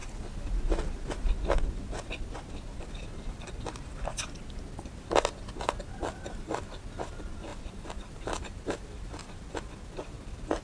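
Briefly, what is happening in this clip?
Close-miked eating sounds: crisp bites of raw cucumber and chewing of spicy chicken curry with rice, many sharp crunchy clicks throughout.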